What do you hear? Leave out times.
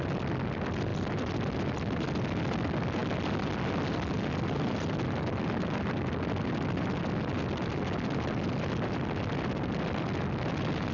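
Steady wind rush buffeting the microphone on a moving motorcycle, with the bike's running engine and road noise underneath.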